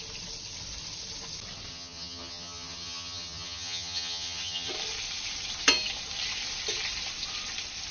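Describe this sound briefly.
Hilsa fish sizzling as it fries in hot oil in a metal kadai, a steady hiss.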